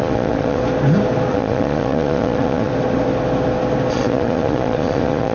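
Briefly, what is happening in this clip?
A steady mechanical hum with a constant mid-pitched tone, broken only by a few faint clicks.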